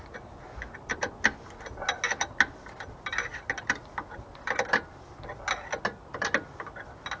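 Ratchet wrench clicking in short, irregular runs as bolts are turned, with scattered metal clicks from the tools.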